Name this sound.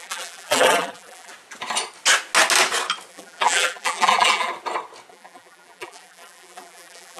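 drill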